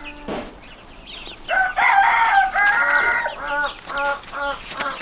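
Chickens clucking in a steady run of short calls, about four a second, with a rooster crowing once, louder and longer, about one and a half seconds in.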